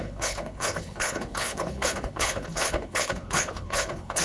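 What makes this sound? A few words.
ratchet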